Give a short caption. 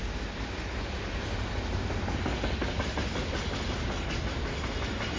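BNSF diesel-electric freight train passing.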